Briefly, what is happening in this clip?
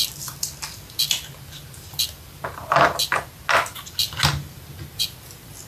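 Cured epoxy resin pieces being pushed out of flexible silicone molds and set down on a cutting mat: scattered light clicks and taps, with a few stretches of rustling handling noise.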